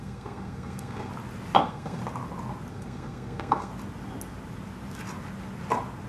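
A dog gnawing on a knotted chew bone, its teeth clacking and crunching on the chew in three sharp bites about two seconds apart, the first the loudest, with fainter licking and chewing ticks between.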